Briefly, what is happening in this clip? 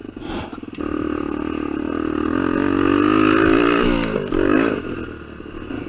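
Honda XR250R dirt bike's single-cylinder four-stroke engine revving up and falling back again and again over rough ground.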